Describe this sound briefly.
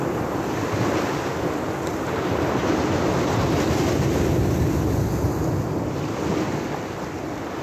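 Small sea waves breaking and washing up a pebbly shore.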